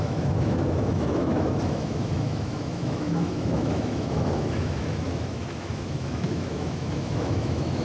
Bauabschnitt Antoniusschacht
Kurz vor dem Durchstich. Wir hören das malmen der Teilschnittmaschiene.
1987